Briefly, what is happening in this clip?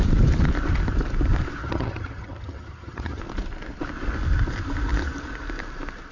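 Mountain bike riding a leaf-covered dirt trail: tyres rolling over dry leaves and dirt, with many small rattles and knocks from the bike.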